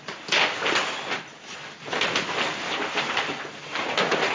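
Mylar-lined grow tent fabric rustling and scraping as it is forced over the tent's steel tube frame in a tight fit, with a sharp knock about half a second in.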